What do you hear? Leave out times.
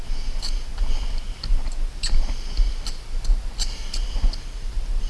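Irregular clicks and crinkling rustles from hands working Grace Ice & Water Shield roofing membrane and its paper release backing against the roof boards.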